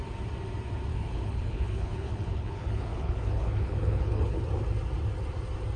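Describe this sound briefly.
Sunrise Express sleeper train running, heard inside the compartment as a steady low rumble, with a single sharp click and a little later a brief louder bump.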